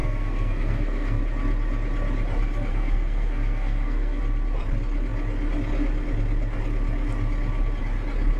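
Claas Arion 430 tractor's four-cylinder diesel running steadily as the tractor drives slowly in a low gear. Heard from inside the cab as an even, low hum.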